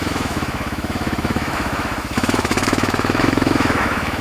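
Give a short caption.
Motorcycle engine running on a rough dirt trail, its revs rising and falling again and again.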